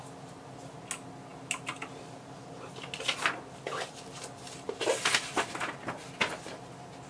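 Keys of a mechanical keyboard clicking in scattered single keystrokes and short bursts of typing, over a faint steady hum.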